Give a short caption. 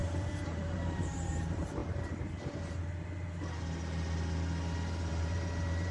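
GMC C8500 truck's diesel engine running steadily under power take-off load, driving the hydraulics of a Terex Commander 4045 digger derrick while the boom is raised and extended. Over the low engine hum sits a hydraulic whine whose tones shift slightly in pitch as the levers are worked.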